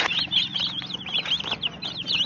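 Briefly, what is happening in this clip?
A brood of young chicks peeping continuously, many high-pitched cheeps overlapping.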